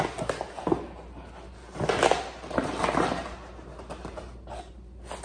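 Paper flour bag rustling and crinkling as it is gripped and lifted, loudest about two to three seconds in, with a couple of short knocks near the end.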